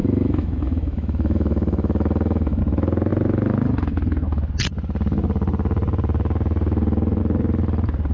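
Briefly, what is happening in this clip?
Honda XR650L single-cylinder four-stroke dirt bike running on a trail, its engine note rising and falling as the throttle opens and closes.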